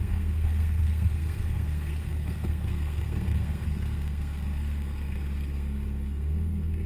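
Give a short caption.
Motorboat engine running steadily under way, heard from on board.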